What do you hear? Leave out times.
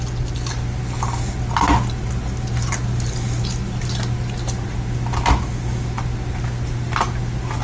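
Bull terrier crunching ice cubes in her teeth.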